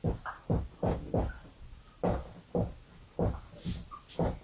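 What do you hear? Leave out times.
Dry-erase marker writing on a whiteboard.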